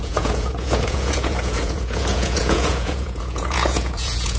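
Hands scooping polystyrene foam packing peanuts out of a cardboard box: a continuous rustling and crinkling of the foam pieces rubbing together, dotted with many small clicks.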